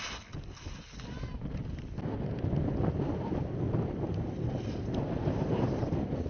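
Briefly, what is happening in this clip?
Wind buffeting the microphone, with the hiss and scrape of ski edges carving on firm snow as slalom racers pass close by. Three louder hissing passes stand out.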